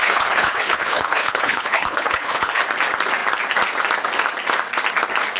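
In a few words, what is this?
applause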